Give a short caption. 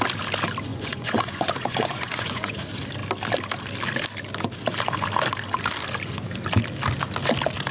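Dusty sand-and-cement lump crumbling between bare hands, grit and chunks falling and splashing into a basin of water, with many small irregular crackles.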